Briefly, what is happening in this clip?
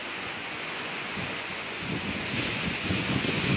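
Surf breaking on a rocky shore as a steady rushing wash.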